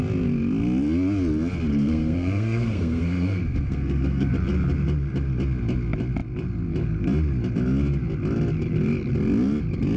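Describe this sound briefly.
Honda CR500's 491 cc single-cylinder two-stroke engine under hard riding, revving up and falling off over and over as the rider accelerates and shuts off, its pitch repeatedly rising and falling.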